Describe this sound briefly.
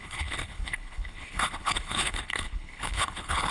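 Mountain bike riding fast over a rocky dirt trail: a constant irregular clatter and rattle of the bike and tyres over stones, with a low rumble underneath.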